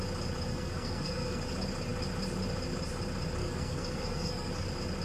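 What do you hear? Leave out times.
LiAZ 5292.22 city bus's diesel engine idling steadily, heard from inside the passenger cabin, with a thin steady whine over the low engine note.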